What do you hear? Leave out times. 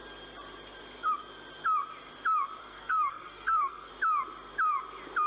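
Philippine trogon calling.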